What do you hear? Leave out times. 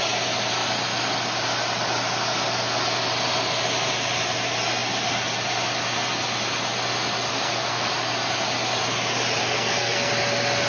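Homemade wooden air engine running on compressed air, its wooden gears turning, with a steady whirring hiss and a constant low hum underneath.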